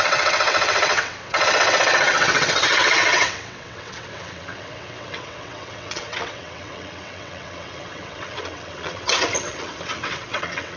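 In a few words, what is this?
hydraulic breaker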